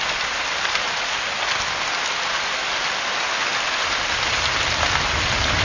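Steady light rain falling, a soft even hiss with fine drop ticks. A low rumble grows in during the second half.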